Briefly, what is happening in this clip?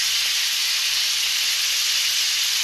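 Melted butter sizzling steadily in a small skillet on a gas burner as lemon juice drips into it through a wire strainer.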